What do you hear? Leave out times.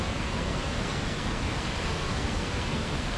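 Waterfall and white-water rapids rushing over boulders, a steady, even rush.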